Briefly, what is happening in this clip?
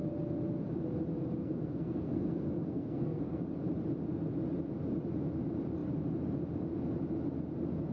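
Steady cabin noise of a Boeing 737-700 climbing after takeoff, heard inside the cabin over the wing: the CFM56-7B turbofans and the rush of air past the fuselage make an even, low drone.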